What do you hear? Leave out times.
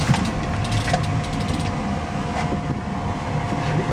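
A boat motor running steadily, a low rumble with a faint steady whine above it, and scattered sharp clicks and knocks.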